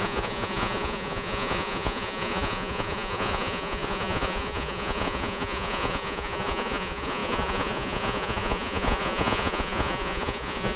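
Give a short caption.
E6010 stick-welding arc on a 1/8-inch rod running a root pass, stitched back and forth along the joint: a steady, dense crackle and hiss. This is the 'torch noise' kept up all the way down the joint, the sign that the root is penetrating.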